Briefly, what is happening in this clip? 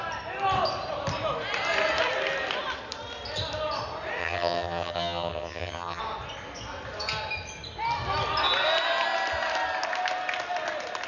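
Indoor volleyball play echoing in a gymnasium: the ball struck and bouncing.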